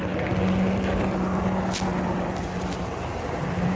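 N-scale model train running on its track: a steady hum over a hiss, with a sharp click about two seconds in and a couple of fainter ticks after it.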